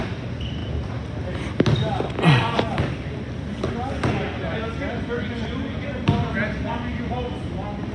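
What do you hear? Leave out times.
Basketball bouncing on a hardwood gym floor during play.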